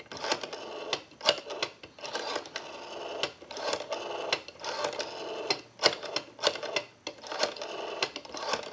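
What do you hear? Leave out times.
Western Electric 500 rotary telephone dial being dialed digit after digit to place a call: each stroke is a wind-up of the finger wheel and a whirring return with a run of sharp clicks, repeated several times with short pauses between digits.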